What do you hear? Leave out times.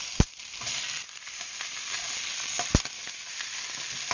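Steady sizzling with scattered sharp pops from a hot frying pan spread with coarse sea salt, with Pacific saury laid on the salt to grill. Early on, two runs of quick, repeated strokes come from a wooden spatula spreading the salt across the pan.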